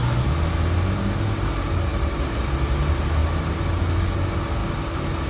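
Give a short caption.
Meat sizzling on a steel flat-top griddle.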